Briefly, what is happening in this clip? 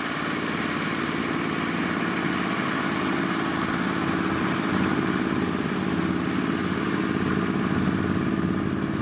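Two-wheel tractor's single-cylinder diesel engine running steadily as it pulls a loaded trailer through deep mud; its note shifts a few times.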